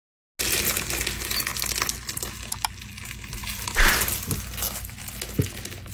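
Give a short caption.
Floam slime packed with foam beads being squeezed and kneaded by a gloved hand, giving a crunchy crackling with many small pops and clicks.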